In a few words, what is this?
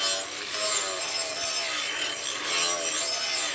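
angle grinder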